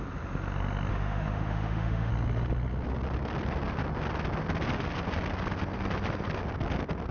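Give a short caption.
Ford Aspire TDCi turbodiesel's partial free-flow exhaust running at the tailpipe as the car drives, with tyre and road noise.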